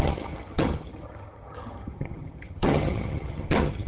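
A multi-shot aerial firework cake (a 240-shot sky shot) firing, its shells bursting overhead as four sharp, loud bangs at uneven intervals, with a smaller pop between them.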